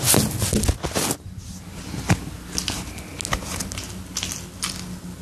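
Kitten playing with a string toy on carpet: a few sharp knocks and rustles, the loudest about half a second in, then scattered soft scuffs and clicks as it wrestles and bites the toy.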